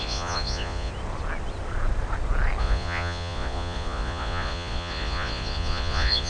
Siaudiniai, Lithuania, tractor and landscape
5 May 2012, 16:30